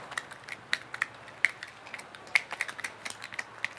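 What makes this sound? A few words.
fish handling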